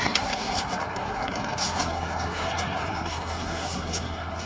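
Hockey trading cards being handled and slid across one another, a faint rustle with soft light clicks. A low steady hum comes in about two seconds in.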